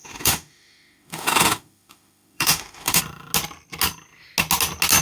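Two plastic Beyblade Burst spinning tops battling in a plastic stadium: sharp irregular clicks and clacks as they strike each other, coming in quick clusters, with short quiet gaps and denser clicking near the end.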